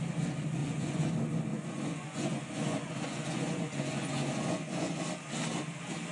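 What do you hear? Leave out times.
Chevy II Nova's engine running at a steady low idle as the car creeps past at walking pace; it sounds healthy.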